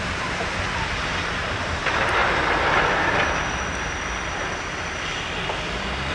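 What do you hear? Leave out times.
Swiss electric passenger train running away over snow-covered track.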